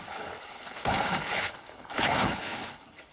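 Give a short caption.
Machete chopping through leafy plant stems.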